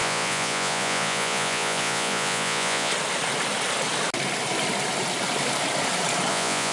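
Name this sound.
stream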